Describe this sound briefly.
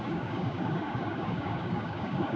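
Steady noise of a room air conditioner running, an even hum and hiss with no distinct events.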